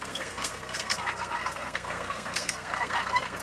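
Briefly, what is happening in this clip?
Tractor engines running across a series of separate clips.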